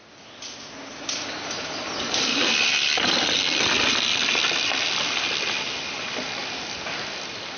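A mountain bike passing close on a dirt trail: the tyres' rolling hiss swells as it nears, with one sharp clack about two and a half seconds in, then fades away.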